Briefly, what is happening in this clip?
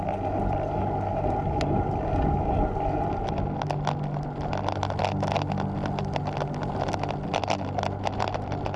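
Ride noise from a bicycle-mounted camera: steady road rumble and wind, with frequent rattling clicks and knocks as the bike runs over the rough lane surface.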